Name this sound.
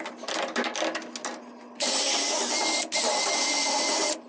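drill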